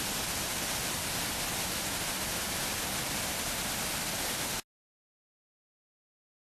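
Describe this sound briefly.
Waterfall on the River Bran.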